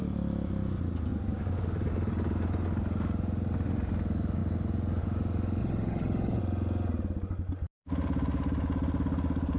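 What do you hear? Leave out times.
Yamaha Warrior 350 quad's single-cylinder four-stroke engine running hard through its aftermarket exhaust, heard from on board, its pitch climbing and dropping with the throttle several times.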